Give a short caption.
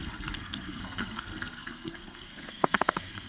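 Underwater sound on a scuba dive.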